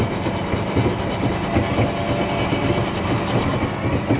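Feed truck heard from inside its cab while driving: the engine runs under a steady low rumble, with a constant clatter of rattles from the truck and its mixer box.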